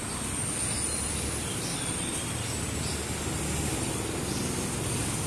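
Steady road-traffic rumble, with a faint thin high whine that drifts slightly up in pitch and then back down.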